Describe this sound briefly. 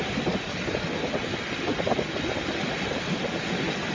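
Czech class 451/452 'Žabotlam' electric multiple unit pulling out and gathering speed, heard from the open window with the rumble of the running gear and rushing air growing louder. Wheels clack over rail joints.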